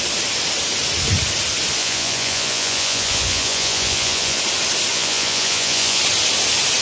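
Steady rushing hiss of a waterfall pouring down a rock face, a little louder near the end, with two soft low thumps about one and three seconds in.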